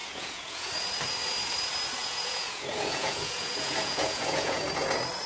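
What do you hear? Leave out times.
Handheld electric power tool running.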